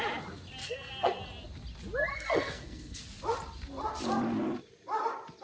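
A string of animal calls: a horse's whinny at the start, then several separate calls that sweep up and down in pitch, and near the end a quick series of short calls about two a second.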